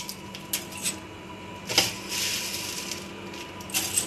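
Roasted vermicelli (sevai) being broken by hand and dropped into a steel pot of hot milk: a run of light rustles and clicks, the sharpest about two seconds in.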